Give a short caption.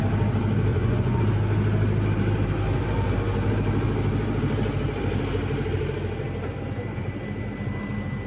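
A large engine idling steadily, a low continuous hum, with voices in the background.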